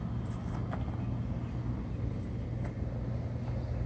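Steady low motor hum, with a few faint clicks.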